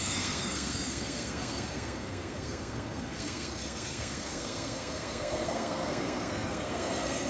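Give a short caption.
Double-stack container well cars of a CN intermodal freight train rolling by on a curve: a steady rumble of wheels on rail.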